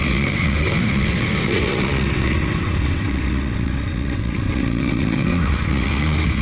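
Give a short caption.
Pit bike's small single-cylinder engine running while being ridden, the revs rising and falling several times as the throttle is opened and closed.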